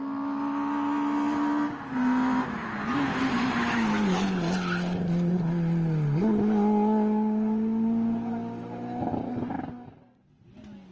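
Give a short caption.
Rally cars being driven hard through a bend one after another, their engines revving high through the gears and dropping in pitch as they lift off and brake. After a short lull.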